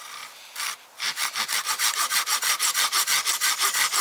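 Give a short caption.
Hand saw with a coarse-toothed blade cutting a small split piece of wood in rapid, even back-and-forth strokes.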